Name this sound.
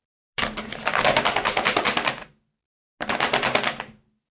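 book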